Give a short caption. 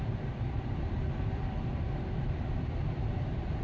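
Airbus A380's four jet engines at taxi power as the airliner rolls slowly toward the gate: a steady low rumble.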